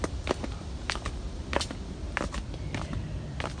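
Footsteps and leafy branches brushing past a handheld phone: a scatter of faint, irregular clicks and crackles over a low handling rumble.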